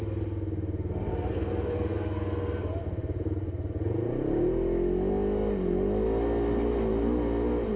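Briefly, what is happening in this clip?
Polaris RZR side-by-side's twin-cylinder engine revving hard on a hill climb, its pitch rising and falling again and again as the throttle is worked.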